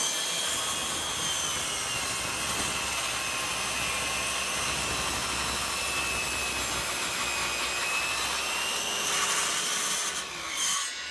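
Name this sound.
circular saw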